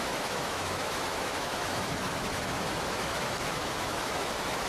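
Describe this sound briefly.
Heavy rain pouring down, a dense, even hiss that holds steady without a break.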